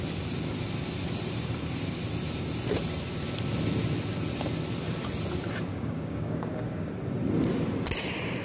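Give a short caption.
MIG (wire-feed) welding of nuts onto a steel plate.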